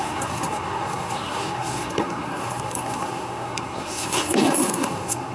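Knocks and clinks from handling a heavy fire axe, with a bunch of keys on a belt loop jangling. There is one sharp knock about two seconds in and a louder cluster of knocks near five seconds.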